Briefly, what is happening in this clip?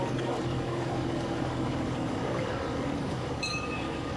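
Engine of a John Deere tow vehicle running steadily as it pulls a farm train ride.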